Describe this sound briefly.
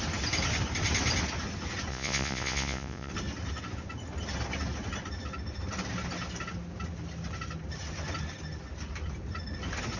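Bus engine running under way with road noise, heard from the driver's seat.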